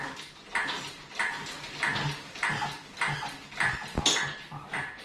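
A hammer striking metal over and over, about one and a half blows a second, each blow ringing briefly.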